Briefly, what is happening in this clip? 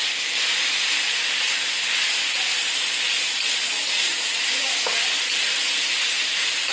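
Beef, onions and carrots sizzling steadily in a hot wok while being stir-fried with a wooden spatula. A quick run of sharp clacks.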